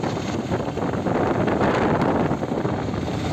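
Wind buffeting the microphone over the running noise of a moving road vehicle.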